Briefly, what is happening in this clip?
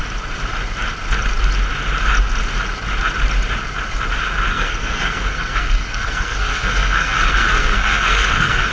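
Motorcycle riding on a dirt road, heard through the rider's own camera: steady wind rumble on the microphone over the muffled engine and road noise.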